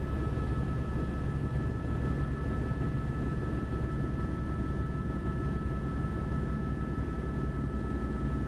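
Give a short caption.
Helicopter in flight heard from inside its cabin: a steady, loud low rumble of rotor and engine, with a constant high-pitched whine over it.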